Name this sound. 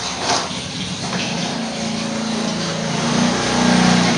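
metal parts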